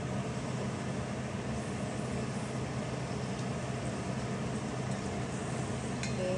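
Julienned carrots and beef frying in oil in a pot, a steady sizzle over a low steady hum. A spatula stirs through the pan near the end.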